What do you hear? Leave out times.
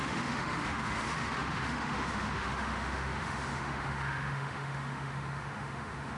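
Road traffic noise: a vehicle's running noise that slowly fades away.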